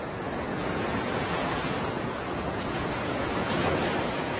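Sea surf breaking on a beach, a steady wash of waves that swells slightly in the middle, with some wind.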